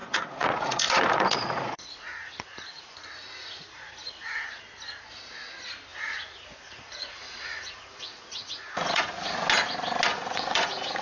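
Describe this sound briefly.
Sharp tapping and knocking of a screwdriver being driven and pried into the old wooden handle of a crosscut saw to split it off the blade.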